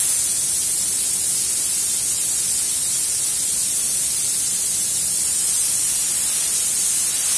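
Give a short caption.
Gravity-feed spray gun hissing with compressed air as it sprays silver base coat onto a car fender, with a low steady hum underneath.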